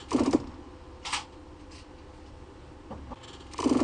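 Boat's freshwater pressure pump kicking on in short bursts to repressurize the water system, rattling the bulkhead it is screwed to. There are three bursts: a short one just after the start, a brief one about a second later, and a longer one near the end.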